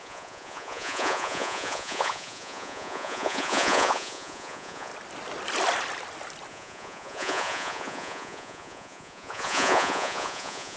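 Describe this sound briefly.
Sea waves washing in.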